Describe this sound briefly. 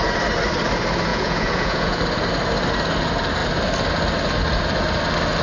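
Diesel truck engine running steadily at low speed as a loaded truck crawls through deep mud.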